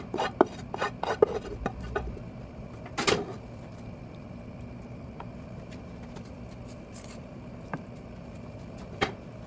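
Rapid clinks and scrapes of a utensil against cookware as chopped soup vegetables and meat are moved from pot to pot, with a louder clatter about three and a half seconds in. After that there are only two faint clicks over a low steady background.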